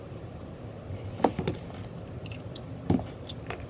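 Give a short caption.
Scattered small clicks and taps of a plastic computer mouse, its tiny screws and a screwdriver being handled on a desk during reassembly.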